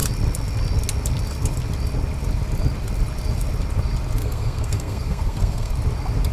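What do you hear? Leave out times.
Layered night ambience inside a watermill. A low steady rumble runs under a wood fire in the hearth crackling with scattered sharp pops, while crickets chirp in a steady high pulsing trill.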